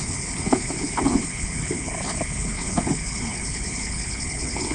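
Crickets trilling in a steady, evenly pulsing chirr, with a few faint light knocks and scuffs.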